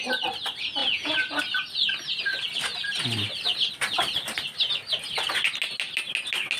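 Caged chickens clucking under a constant stream of short, high, falling chirps. Near the end a quick run of about seven sharp taps.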